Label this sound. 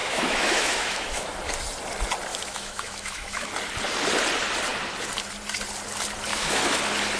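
waves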